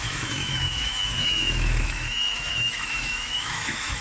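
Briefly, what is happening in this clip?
Handheld electric mixer running, its twin beaters creaming butter and sugar in a plastic bowl: a steady high motor whine that wavers slightly, over an uneven low churning.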